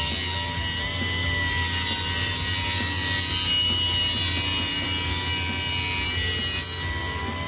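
Cabinet table saw ripping a small wooden beam fed along the fence, the spinning blade cutting steadily through the wood over the motor's steady whine. The audio is played back at 1.5x speed, raising its pitch.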